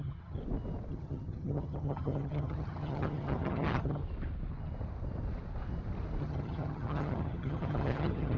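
Wind rushing over the camera microphone in paragliding flight, a loud steady rumble with gusts that swell, most strongly about four seconds in.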